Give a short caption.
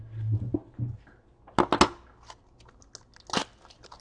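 Trading cards and plastic card holders being handled at close range: scattered light clicks and crinkling plastic.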